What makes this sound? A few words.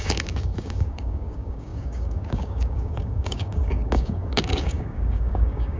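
plastic sleeve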